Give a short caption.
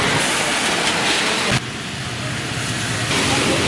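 Road traffic on a wet street: vehicle engines and tyre noise, with a steady wash of hiss.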